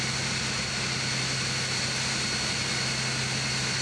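A push boat's diesel engine running steadily: a constant low drone under an even hiss.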